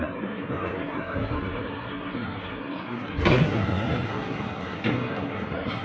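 Steady background noise of a large hall, broken about halfway through by one loud thud that rings on in the room's echo, and a smaller knock about a second and a half later.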